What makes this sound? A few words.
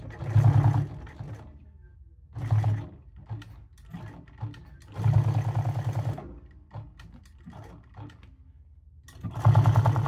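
sewing machine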